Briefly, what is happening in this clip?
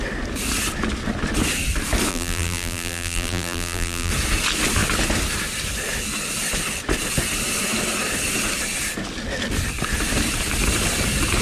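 Enduro mountain bike riding fast down a dirt forest trail: tyre noise over dirt and roots with the bike rattling and clicking over the bumps, under a steady rushing hiss and low rumble of wind on the camera microphone.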